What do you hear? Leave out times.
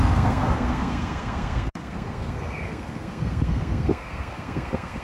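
Steady city street traffic noise from road vehicles.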